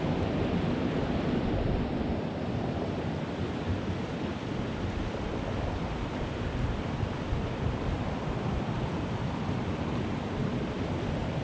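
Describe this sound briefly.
Steady rush of a small mountain creek's current over a riffle, with wind buffeting the microphone.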